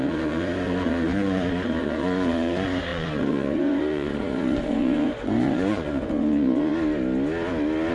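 KTM 300 XC two-stroke dirt bike engine revving up and down as the throttle is worked over rough trail, its pitch climbing and dropping every second or so, with a brief lull about five seconds in.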